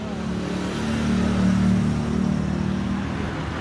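A road vehicle's engine running as it passes close by, a steady low hum that grows louder to about halfway through and then eases off slightly.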